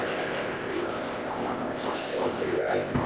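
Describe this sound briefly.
Many high-pitched young voices shouting and chattering over one another in an ice arena, none clearly picked out.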